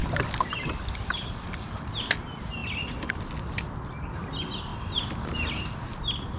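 A bird chirping: short high calls repeated about twice a second, over a low steady rumble with a few faint clicks.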